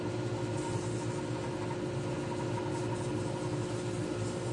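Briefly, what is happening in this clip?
Small lathe running steadily with a constant motor hum and whine as it spins a resin pen blank, with a hand-held pad rubbing against the turning blank at times.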